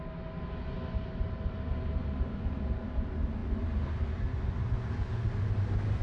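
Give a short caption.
Dirt-track race car engines rumbling low, the sound building and growing louder, with a fast uneven pulsing.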